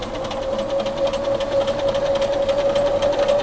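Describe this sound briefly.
Bernina Aurora 440 QE sewing machine stitching a straight seam through fabric.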